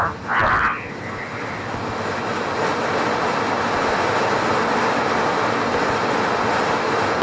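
Steady rushing hiss over an open radio link during the freefall, growing slightly louder, cut off near the end by a short beep and a burst of radio voice.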